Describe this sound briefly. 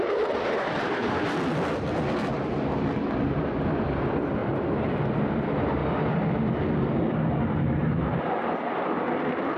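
F-16 fighter jet flying a display pass.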